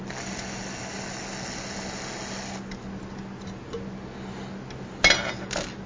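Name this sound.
cordless drill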